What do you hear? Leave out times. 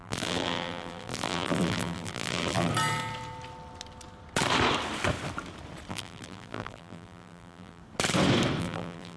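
Suppressed VZ 61 Skorpion in .380 bump-fired from its semi-auto action: about nine short bursts of rapid shots with pauses between them. A metallic ring hangs on briefly after the third burst.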